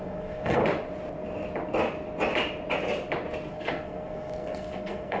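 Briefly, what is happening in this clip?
Knife cutting and scraping meat off lamb rib bones on a wooden cutting board, with scattered sharp knocks of the blade and bones against the board.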